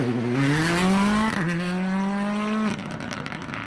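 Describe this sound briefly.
Rally car engine held at steady high revs.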